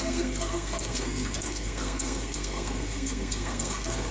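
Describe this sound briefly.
Plastic whisk stirring a milk mixture in a stainless steel saucepan, its tines lightly ticking and scraping against the pan in a faint, irregular patter. The mixture is stirred without stopping as it heats so the cornflour does not settle.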